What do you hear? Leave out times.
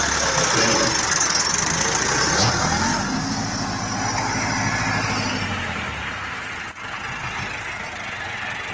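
Massey Ferguson 385 tractor's four-cylinder diesel engine running steadily under load while pulling a cultivator through the soil.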